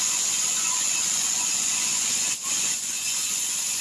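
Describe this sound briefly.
Band sawmill running and cutting timber into boards: a steady high-pitched whine and hiss from the blade passing through the wood.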